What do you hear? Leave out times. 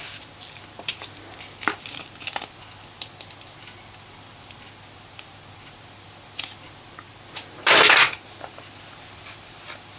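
A cardboard model-kit box and its paper sheets being handled.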